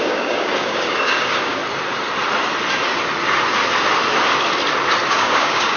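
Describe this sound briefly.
Intermodal freight train cars rolling steadily past close by, their wheels clicking over the rail joints amid continuous rattling and rolling noise.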